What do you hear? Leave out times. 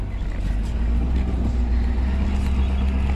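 Pickup truck engine running as the truck creeps slowly along in low gear, a steady low rumble.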